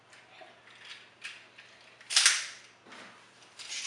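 Clicks and clacks of a plastic Transformers toy being handled and worked, with one loud, sharp crack about halfway through and a short rattling clatter near the end.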